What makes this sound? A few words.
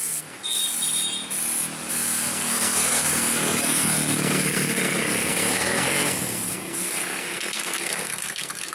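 spray can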